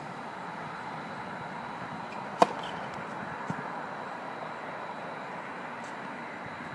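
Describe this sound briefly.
Steady outdoor background noise broken by the sharp pops of a tennis ball off racket strings and court.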